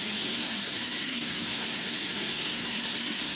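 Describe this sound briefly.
Steady hissing background noise with a faint low hum underneath, holding one level throughout.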